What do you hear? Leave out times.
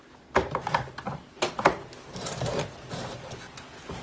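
Screwdriver turning screws out of a plastic vacuum cleaner housing: a steady run of small scraping ticks and clicks, with a few louder knocks.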